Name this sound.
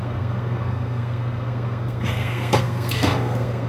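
object handling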